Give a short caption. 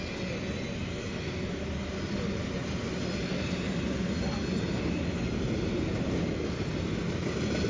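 Double-stack intermodal freight train rolling past at close range.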